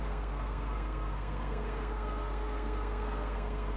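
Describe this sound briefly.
Universal U650 tractor's four-cylinder diesel engine running steadily under load while pulling a plough, heard loud from inside the cab.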